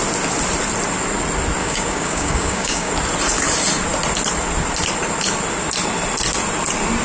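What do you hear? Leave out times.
Soft, scattered small clicks and squishes of a hand mixing rice on a banana leaf, with mouth sounds of chewing, over a faint steady hiss.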